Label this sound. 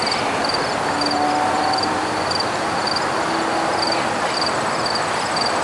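cricket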